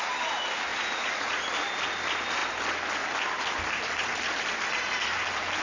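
Large audience applauding steadily at the end of a performance.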